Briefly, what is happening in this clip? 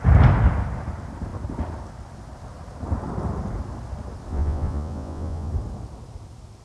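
Thunderstorm with rain.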